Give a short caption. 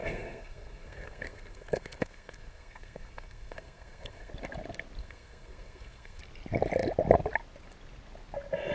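Muffled underwater gurgling and sloshing of shallow water around a camera held just below the surface, with several louder swirling gushes.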